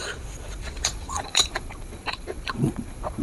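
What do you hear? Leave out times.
Close-up chewing of sauce-coated fried meatballs, with many small sharp mouth clicks at an irregular pace and a few louder moments.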